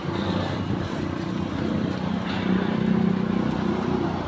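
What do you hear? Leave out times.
Steady road traffic noise.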